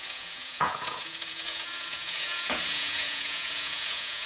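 Chopped bell peppers and spring onion sizzling in hot oil in a kadhai as they are stir-fried, with a steady sizzle and three sharp knocks of the metal spatula against the pan, the first the loudest.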